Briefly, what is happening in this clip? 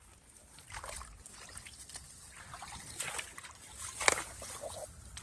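Shallow muddy water sloshing and splashing in short, irregular strokes.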